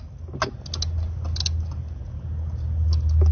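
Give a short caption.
Scattered metallic clicks and clinks of a 5/8 spark plug socket on an extension being fitted down a coil well and worked with a ratchet.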